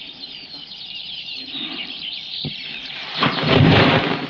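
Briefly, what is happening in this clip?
Many small birds chirping steadily in the background.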